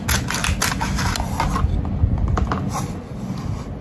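A sheet of plastic laminating film being cut and handled: a run of sharp, irregular clicks and crinkles, thinning out in the second half.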